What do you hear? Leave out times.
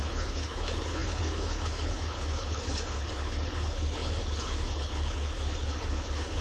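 Log truck's diesel engine running with a steady low rumble, heard from inside the cab.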